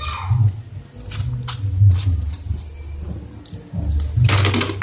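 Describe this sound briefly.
Small clicks and scrapes of the soldering iron's metal tip barrel and ceramic heating element being handled and fitted together, over low thuds from the hands.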